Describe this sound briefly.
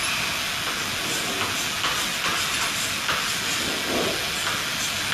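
Chalk on a chalkboard drawing dashed lines: a few short, irregularly spaced taps and scratches, one per dash, over a steady hiss.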